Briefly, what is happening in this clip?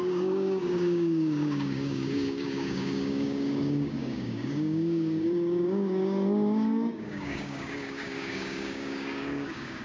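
Honda K20A inline-four in a Lotus Elise revving hard on track, its note climbing and dropping over and over with throttle and gear changes.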